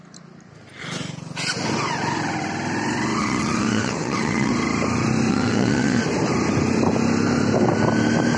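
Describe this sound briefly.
Motorcycle engine running while riding, heavy wind rush on the microphone.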